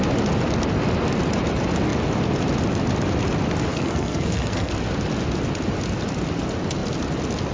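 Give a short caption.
Steady rushing noise with no clear tones, heaviest in the low range and slowly swelling and easing, much like heavy rain: the ambient sound bed of a meditation track.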